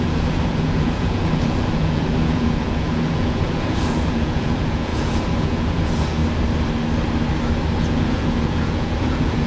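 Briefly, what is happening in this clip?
Ramen-shop room noise.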